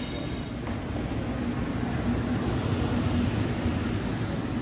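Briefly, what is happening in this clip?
An EF210 electric locomotive hauling an EH500 electric locomotive passes slowly at close range.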